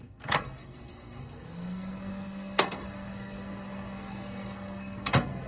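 Stainless-steel dial-timer microwave oven: sharp clicks about half a second in and near three seconds, then the steady low hum of the oven running, which starts a little under two seconds in, with a louder click near the end.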